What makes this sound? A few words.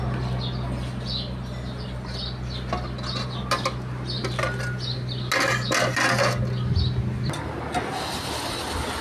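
birds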